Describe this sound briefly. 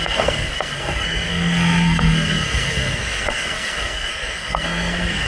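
Jet ski engine idling with a low hum that fades in and out, punctuated by sharp knocks against the hull.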